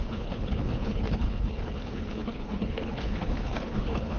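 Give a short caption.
Wind rushing over the action camera's microphone and mountain e-bike tyres rolling over a dirt trail while riding, a steady rumble with a faint steady hum underneath.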